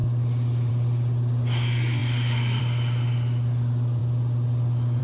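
A loud, steady low hum with no break, joined about two seconds in by a fainter high ringing tone that fades out a couple of seconds later.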